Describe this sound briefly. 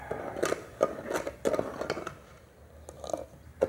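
A metal ladle stirring a pot of orange pulp and sugar, clinking and scraping sharply against the sides of the aluminium pot, with pitched calls in the background.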